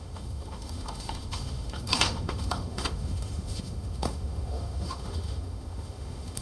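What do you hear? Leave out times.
A young campfire of paper and thin wooden kindling crackling, with scattered sharp snaps and pops over a steady low rumble.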